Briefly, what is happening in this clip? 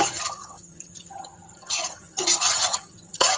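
A perforated steel spatula stirring cashew paste into onion-capsicum masala in a kadai.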